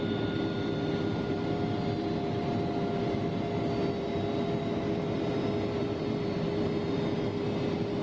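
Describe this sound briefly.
Twin-jet airliner engines at climb thrust, heard from the cabin: a steady roar with a constant hum and a few faint whining tones that slowly sink in pitch.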